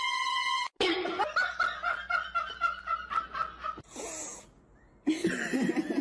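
A steady held tone cuts off about half a second in. Then a person laughs in quick bursts for about three seconds, followed by a brief hiss and more low, rough laughter.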